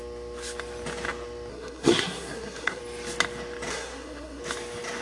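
A spin-on fuel filter being screwed onto its adapter by a gloved hand: faint scraping and small clicks, with one sharper knock about two seconds in. A steady electrical hum runs underneath.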